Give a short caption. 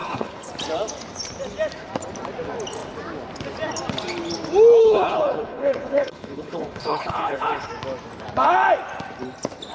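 Futsal game in play: players calling and shouting to one another in scattered bursts, with the short thuds of the ball being kicked and bouncing on the hard court.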